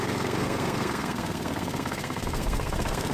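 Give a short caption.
Honda HRX 537 walk-behind mower engine running steadily after its clutch bearing was replaced, with no bearing noise.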